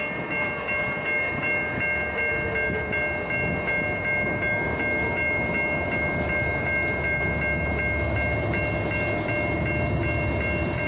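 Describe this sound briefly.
An approaching CN freight train led by GE diesel locomotives.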